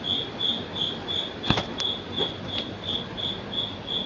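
A cricket chirping steadily, about four short high chirps a second. Two sharp clicks sound close together a little before the middle.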